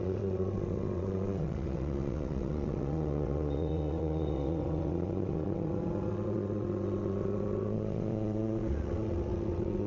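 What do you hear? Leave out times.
Kawasaki Z900's inline-four engine and exhaust running loud and steady at low speed in traffic, heard from the saddle, its pitch rising and falling gently with the throttle.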